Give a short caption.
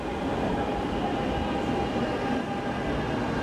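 Metro trains heard from inside and beside the cars. There is a continuous rumble of wheels on rails.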